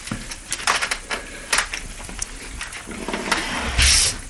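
Scattered light clicks and rustles of movement, with a louder rustle and low thump about four seconds in.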